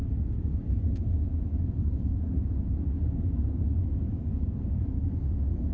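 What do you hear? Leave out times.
Airliner cabin noise during takeoff and initial climb: a loud, steady low rumble of the jet engines at takeoff power.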